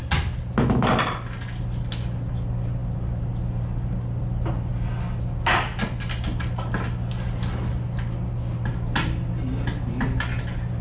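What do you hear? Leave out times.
Wooden boards and offcuts being handled, knocked together and set down on a deck: scattered sharp clacks and knocks over a steady low hum.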